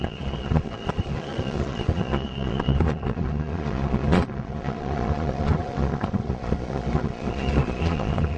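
Wind buffeting the microphone, with faint steady high whistling tones coming and going and a single sharp click about four seconds in.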